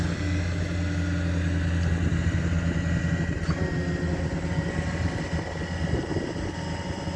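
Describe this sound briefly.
Truck engine and digger derrick hydraulics running steadily.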